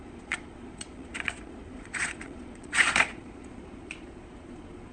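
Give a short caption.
Metal kitchen tongs clicking and tortilla chips crackling as shredded chicken and pinto beans are dropped onto a plate of chips.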